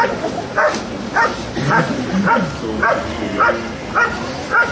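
German Shepherd Dog barking at a helper in the blind in sharp, evenly spaced barks, about one every 0.6 seconds. This is the IPO protection hold-and-bark, where the dog holds the decoy in place with continuous barking.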